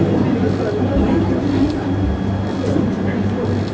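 Indistinct, fairly quiet speech in a small room over a steady low hum.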